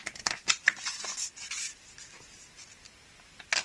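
Glossy magazine pages being turned by hand, faint: a run of paper rustles and flicks over the first two seconds, then a single sharper flick just before the end.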